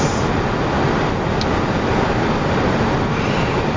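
Steady road noise inside the cab of a moving truck, with one faint click about one and a half seconds in.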